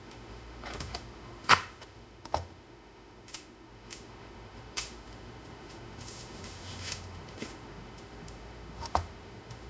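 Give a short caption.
Chef's knife chopping garlic and onion on a wooden cutting board: irregular sharp knocks of the blade hitting the board.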